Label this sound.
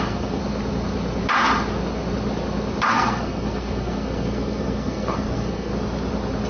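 hammer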